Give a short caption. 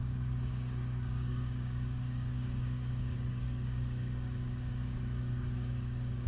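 Outboard motor of a Zodiac inflatable boat running steadily at cruising speed, a constant low hum.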